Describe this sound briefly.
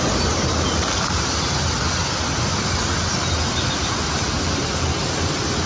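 Steady outdoor forest ambience: a continuous even hiss of insects and low background rumble.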